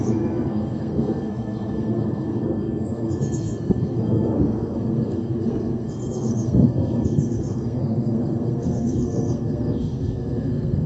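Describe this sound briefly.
Class 66 diesel locomotives' EMD two-stroke V12 engines running steadily as a freight train pulls away.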